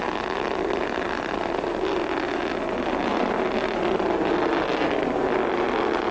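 Steady, rushing roar of a submarine-launched ballistic missile's rocket motor climbing away, mixed with wind on the microphone.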